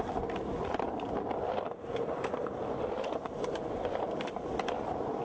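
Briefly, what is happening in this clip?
Skateboard wheels rolling on concrete, with sharp clacks from the deck and trucks hitting and scraping along concrete ledges.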